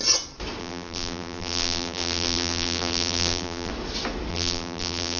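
Dry rustling of cumin seeds being raked and spread by hand over a woven plastic sack, swelling and fading in several waves with a few light clicks. A short scrape of a steel ladle in a kadai of cumin comes right at the start.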